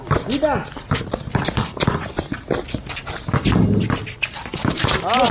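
Basketballs bouncing on a court floor: irregular, overlapping thuds from more than one ball, with voices between.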